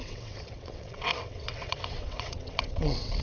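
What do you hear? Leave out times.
A hooked bass splashing at the water's surface as it is reeled in and lifted out, with scattered short clicks and ticks over a steady low rumble.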